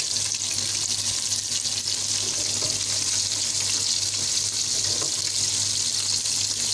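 Flour-coated chicken wings deep-frying in oil in a steel pan over a low flame: a steady, dense sizzle with fine crackling.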